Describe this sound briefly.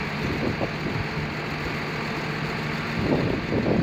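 John Deere tractor running a trailed JF 1350 forage harvester chopping silage.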